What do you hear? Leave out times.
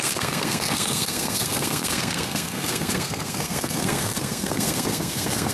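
Tent fabric flapping and rattling in gusty wind, a dense irregular clatter.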